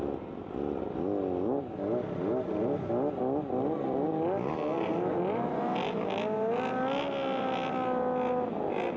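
Kawasaki ZX-25R inline-four, bored up to 300 cc, revving hard at high rpm. Its note swings quickly up and down for a few seconds, then climbs steadily under full acceleration, with a drop in pitch at an upshift about seven seconds in before climbing again.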